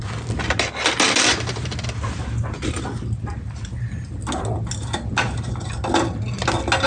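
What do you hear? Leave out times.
Kitchen dishes and metal utensils clinking and clattering in scattered knocks during food preparation.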